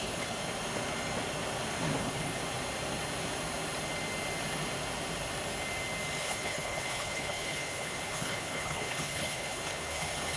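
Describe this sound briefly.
Wood lathe switching on and running steadily with a thin high whine, while a hand-held turning tool cuts a spinning holly pen blank, giving short scraping bursts as the edge bites.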